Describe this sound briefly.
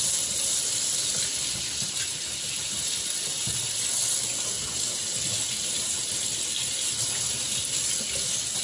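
Kitchen sink tap running as wooden spoons are rinsed under warm water.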